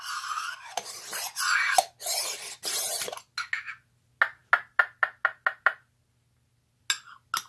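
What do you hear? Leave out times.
The metal halves of a small round tin container scraping and rubbing as they are handled and twisted together.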